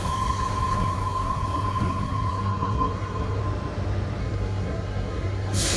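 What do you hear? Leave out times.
Tangara train's sliding passenger doors closing.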